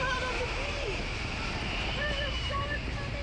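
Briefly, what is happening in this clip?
Wind rumbling steadily on an action camera's microphone, with indistinct voices and calls mixed in.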